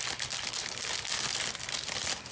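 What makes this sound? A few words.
plastic bag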